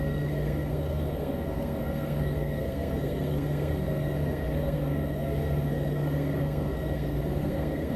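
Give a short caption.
Twin turboprop engines and propellers of a C-2A Greyhound droning steadily, heard inside the cockpit on final approach to the carrier.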